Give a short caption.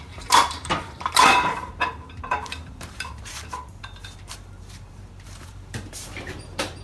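Slide hammer pulling a cam bearing out of a Ford 5.0L small-block.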